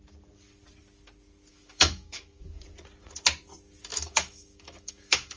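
Sharp mechanical clicks of switchgear in a pool-plant control panel as a motor protection breaker is tripped and its contactor drops out. There are about five clicks, starting about one and a half seconds in and the loudest first, over a steady electrical hum.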